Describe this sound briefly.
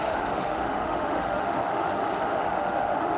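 Nippon Sharyo light rail train running through a subway tunnel, heard from inside its cab: a loud, steady running noise of the car on the rails.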